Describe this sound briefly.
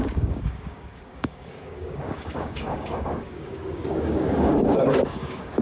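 Footsteps and scattered knocks and thuds of someone walking through a house and down to a basement, with rubbing and handling noise on a handheld camera's microphone.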